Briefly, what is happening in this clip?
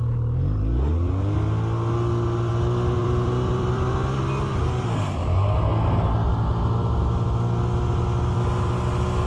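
Snowmobile engine running under way.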